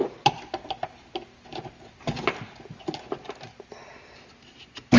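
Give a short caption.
Scattered clicks and knocks of handling.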